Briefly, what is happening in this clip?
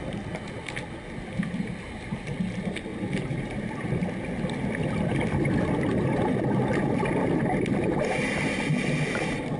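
A scuba diver breathing through a regulator, muffled inside a GoPro dive housing: long gurgling rumbles of exhaled bubbles, each closed by a short hiss of breath drawn through the regulator, three cycles in all.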